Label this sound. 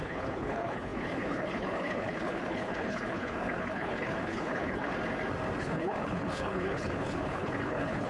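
truck engine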